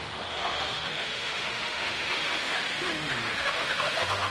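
Cable car gondola running, a steady mechanical rumble that grows a little louder toward the end.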